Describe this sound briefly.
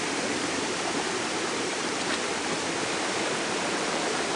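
Rushing water of a forest stream and waterfall, a steady even rush that changes abruptly several times.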